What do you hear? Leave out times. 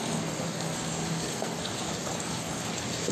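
Steady hiss of background noise.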